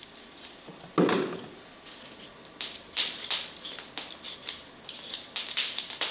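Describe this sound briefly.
Crinkle-cut knife cutting through raw potatoes and striking a wooden chopping board.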